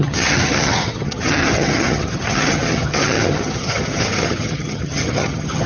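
Woven plastic feed sack crinkling and rustling as it is handled, in short bursts about once a second.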